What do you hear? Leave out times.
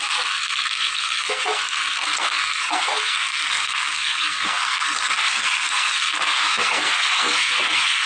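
Chicken pieces sizzling in a pan of frying masala while they are stirred, the spoon scraping and knocking against the pan.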